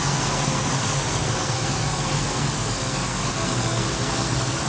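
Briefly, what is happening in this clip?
Twin-engine business jet taxiing, its rear-mounted jet engines running at low power: a steady, loud rumble with held tones over a broad rush of noise.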